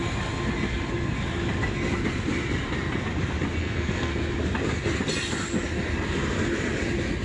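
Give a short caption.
A diesel freight locomotive's horn sounds the grade-crossing signal, long, long, short, long, over the steady ringing of the crossing-signal bells. After the last blast the train reaches the crossing and freight cars roll past with a rumble and clatter of wheels on rail joints.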